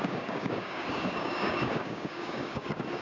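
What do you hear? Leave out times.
Distant jet engines of an Airbus A330-200 airliner giving a steady rumble with a faint whine as it rolls out along the runway after landing.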